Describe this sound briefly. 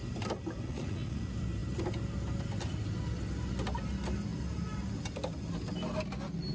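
Steady low rumble of road traffic, with scattered clinks and knocks of a steel ladle and spoons against steel pots as chutney is ladled into a plastic bag.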